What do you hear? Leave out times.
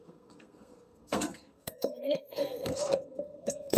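Kitchen handling noise at the refrigerator as milk is fetched.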